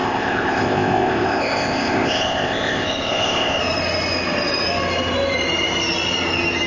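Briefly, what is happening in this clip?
E259 series Narita Express electric train rolling slowly into the platform and braking to a stop, with a whine that falls in pitch as it slows.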